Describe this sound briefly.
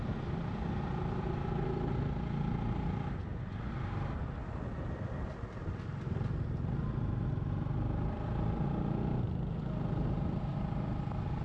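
Motorcycle engine running while riding, with wind and road noise. A steady high whine sounds on and off through the first two-thirds.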